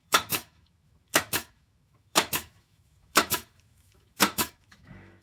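Pneumatic staple gun firing five times, about one shot a second. Each shot is a sharp double snap as it drives stainless steel staples through sound-absorber lining into a wooden fence.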